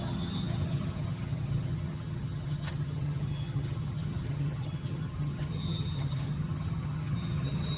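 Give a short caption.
Steady low outdoor rumble, like distant road traffic or wind on the microphone.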